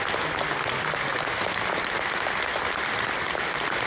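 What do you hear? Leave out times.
Audience applauding steadily, a dense patter of many hands clapping, with a few faint voices calling out in the crowd.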